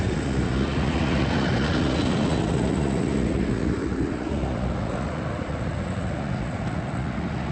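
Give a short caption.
Diesel railcar running past the platform and pulling away.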